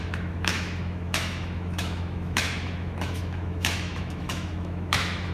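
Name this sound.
footsteps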